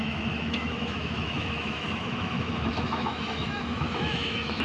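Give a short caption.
Hyundai 215 crawler excavator working, its diesel engine running steadily with a high whine, as it digs and loads soil into a tipper truck.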